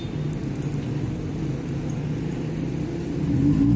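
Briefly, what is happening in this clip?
Busy city road traffic: car and motorcycle engines running and passing in a steady low rumble, their pitch rising and falling.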